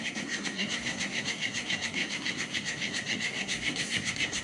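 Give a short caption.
Battery-powered robotic flopping trout cat toy starting up and flapping its tail on carpet.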